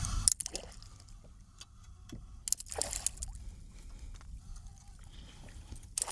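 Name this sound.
water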